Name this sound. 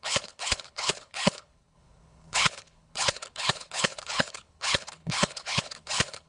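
airsoft gun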